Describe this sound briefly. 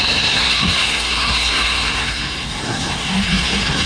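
Toy tractor's small electric motor and plastic gearbox whirring steadily as it drives along pulling a loaded trailer.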